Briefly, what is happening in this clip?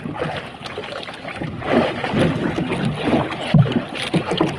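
Water slapping and lapping against the hull of a small wooden boat drifting at sea, with wind on the microphone.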